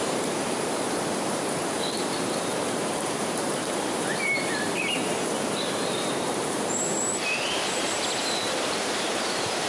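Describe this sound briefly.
Outdoor ambience: a steady low hiss with many short, scattered bird chirps and calls.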